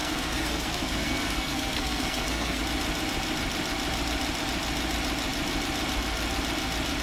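Engine idling steadily, with the even hiss of a handheld butane torch close by.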